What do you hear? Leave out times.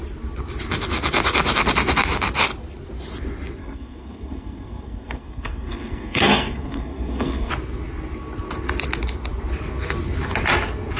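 Hobby knife blade scraping and scratching along a small plastic model tank track part to trim off flash, in short light strokes, with a few sharp clicks and knocks as the parts are handled.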